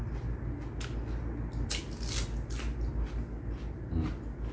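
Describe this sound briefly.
Raw iceberg lettuce being chewed, crisp crunching crackles coming in clusters.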